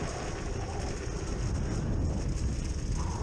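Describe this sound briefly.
Brushless outrunner motor of a modified Razor E300 electric scooter whining as the scooter rides.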